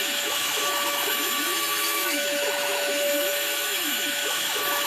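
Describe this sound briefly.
CNC machine's compact router spinning a small bit through a pine board: a steady whine over a rushing noise, with the stepper motors whining up and down in pitch as the gantry moves.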